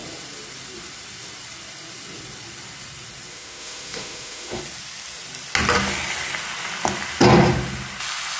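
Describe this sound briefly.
Onions and spices frying in hot oil in a kadai.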